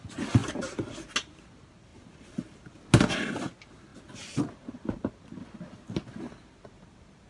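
Knife slitting open a cardboard mailing box: a few short scraping strokes, the loudest about three seconds in, followed by light clicks and knocks of cardboard being handled.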